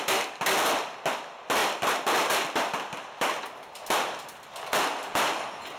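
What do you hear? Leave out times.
Pistol gunfire from many shooters firing at once along a match firing line.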